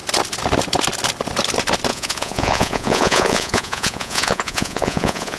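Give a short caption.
Rapid, irregular clatter and knocking of equipment cases and gear being handled and set down while an SUV's cargo area is unloaded.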